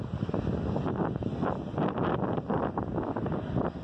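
Wind buffeting a phone's microphone outdoors, an irregular, gusty rumble.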